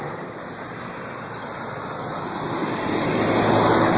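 Steady hiss of passing road traffic, faint at first and slowly growing louder toward the end.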